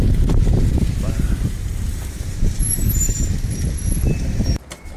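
Outdoor street noise: a steady low rumble of wind on the microphone or traffic, with faint voices near the start. The sound drops off abruptly about four and a half seconds in.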